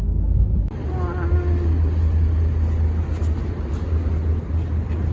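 Car cabin road rumble for about a second, then outdoor street noise: a steady low hum under an even hiss, with a faint voice briefly about a second in.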